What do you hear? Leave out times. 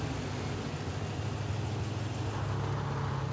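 Cars driving past slowly one after another, engines running with a steady low drone. Two loud, high-pitched, wavering squeals.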